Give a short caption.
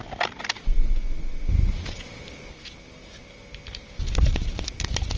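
Handling noise from an integrated stepper motor and its plastic plug-in terminal connectors.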